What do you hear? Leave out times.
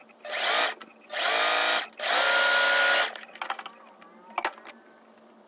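Singer electric sewing machine stitching in about a dozen short runs, the motor whirring up in pitch each time the pedal is pressed and stopping between runs, with two longer pauses.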